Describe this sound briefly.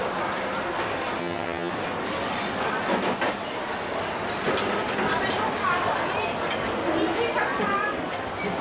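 Busy commercial kitchen din: a steady rushing noise with background voices, and a few sharp clinks of steel bowls and utensils.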